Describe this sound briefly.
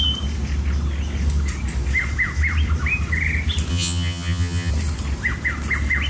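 Wild birds singing and calling.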